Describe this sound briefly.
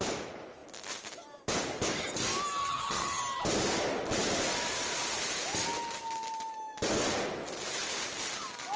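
Consumer fireworks going off in quick succession: a rapid string of sharp bangs and crackles as rockets launch and burst.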